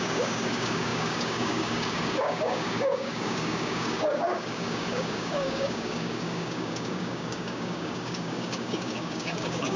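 Small dogs giving a few short barks and yips, in clusters about two and four seconds in, over the steady hum of a fan.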